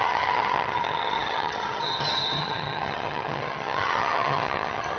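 Volleyball rally on a hardwood gym court: sharp hits of the ball and high sneaker squeaks over a steady din of players' and spectators' voices.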